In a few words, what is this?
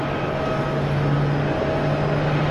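jet airliner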